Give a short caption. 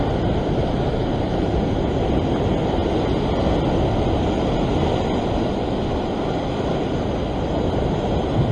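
Ocean swell breaking and washing over the rock ledge below, a steady churning rush of surf that surges louder and eases off as the sets roll in.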